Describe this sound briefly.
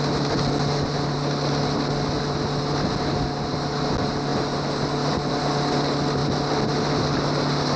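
A 70 hp outboard motor running steadily, pushing the boat at speed, its even hum mixed with the rush of the wake and wind buffeting the microphone.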